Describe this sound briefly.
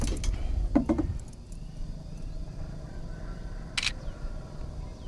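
Low wind rumble on the microphone.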